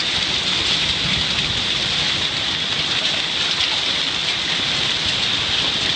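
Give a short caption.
Heavy, wind-driven rain pouring down in a severe thunderstorm.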